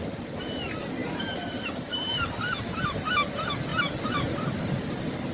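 Sea waves breaking and washing against a stone seawall. Over them a gull calls: a few drawn-out cries, then a quick run of short yelping notes around the middle.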